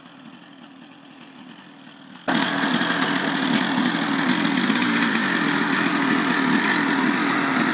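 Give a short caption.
MPX light propeller aircraft flying past.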